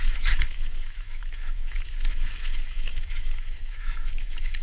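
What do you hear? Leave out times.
Mountain bike descending a rocky trail at speed: tyres rolling and crunching over rock slab and loose gravel.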